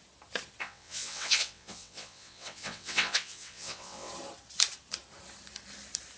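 A sheet of paper being folded and creased by hand: faint rustling and crinkling with several short, sharp clicks.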